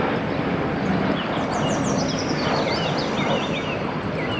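Steady jet engine noise of a twin-engine airliner on landing approach, gear down. Birds chirp many times over it, mostly in the middle.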